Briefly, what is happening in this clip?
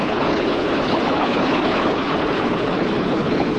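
Passenger train approaching and passing at speed.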